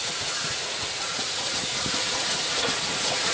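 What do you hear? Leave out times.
Steam locomotive approaching and drawing level, its steam hiss growing steadily louder, with the clicking of its wheels on the rails joining in as it comes close.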